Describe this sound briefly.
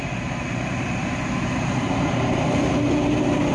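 3000 class diesel multiple unit's engine running with a low steady drone.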